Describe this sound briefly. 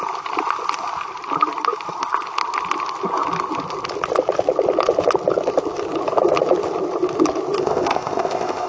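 Underwater sound picked up by a snorkeler's camera: muffled water sloshing and gurgling, with many sharp crackling clicks.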